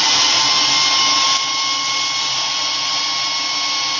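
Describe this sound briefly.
Small bladeless Tesla (boundary-layer) turbine spinning at high speed. First there is a loud rushing hiss of the driving flow with a whine.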